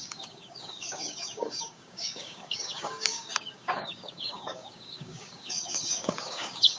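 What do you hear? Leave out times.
Young chickens peeping over and over: many short, high chirps that fall in pitch, with a few soft clicks among them.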